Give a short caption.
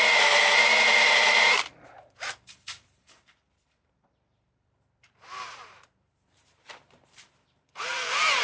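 Power drill boring upward into the wooden keel timber under a boat hull.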